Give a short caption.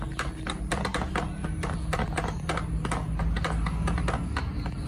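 Chickens pecking feed from a red plastic pan feeder: a fast, irregular run of sharp beak taps on the tray and the ground.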